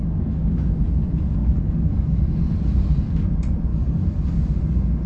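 Steady low rumble of a Nordhavn 55 trawler's diesel engine running as the boat gets under way, with one brief faint tick partway through.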